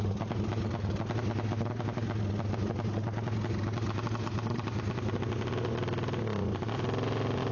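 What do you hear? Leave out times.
Bored-up Honda CB single-cylinder motorcycle engine (66 mm piston, 28 mm carburettor) running loudly with a stuttering, burbling exhaust note from its 'full brebet' carburettor setting.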